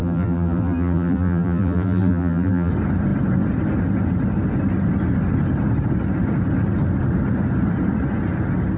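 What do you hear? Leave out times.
Steady low rumble of a car's engine and tyres heard from inside the cabin while driving.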